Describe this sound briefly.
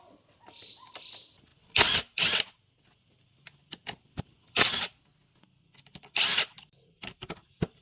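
Cordless impact wrench rattling in about seven short bursts, some in quick pairs, on the bolts of a small single-cylinder diesel engine, with light clinks of tools handled between them.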